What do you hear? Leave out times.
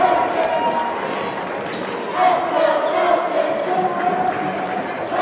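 A basketball dribbling on a hardwood court during live play, with voices in the arena around it.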